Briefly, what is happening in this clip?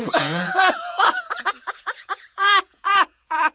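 A person laughing after a punchline. It starts with a longer, louder outburst.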